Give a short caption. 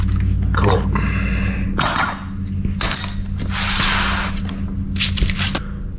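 Loose metal hardware clinking and rattling as it is handled.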